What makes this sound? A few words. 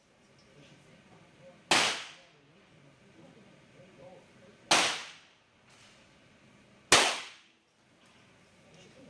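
pistol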